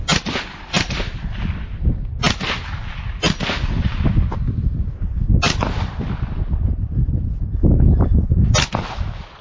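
CZ Bren 2 rifle in 5.56 fitted with a Rugged suppressor, fired six single shots at uneven intervals. Each shot is a sharp crack with a short echoing tail, pretty soft for a rifle.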